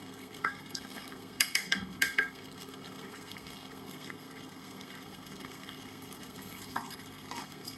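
Spatula stirring fish and squash in a wok, clinking and knocking against the pan: a few single knocks, a quick run of about five clinks around one and a half seconds in, and two more near the end. Food frying faintly underneath, over a steady low hum.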